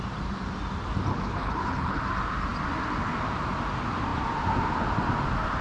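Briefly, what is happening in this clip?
Steady rumble of road traffic.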